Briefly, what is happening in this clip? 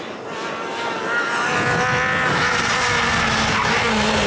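Rally cars on a closed stage passing one after another, engines revving hard through the gears, the pitch climbing and dropping back with each shift. Several separate cars are heard in turn.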